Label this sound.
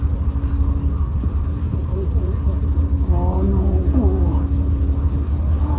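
golf club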